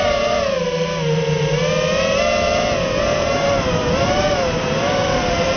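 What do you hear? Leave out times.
Brushless motors and propellers of a modified Eachine Wizard X220 FPV racing quadcopter whining in flight, several tones rising and falling together as the throttle changes.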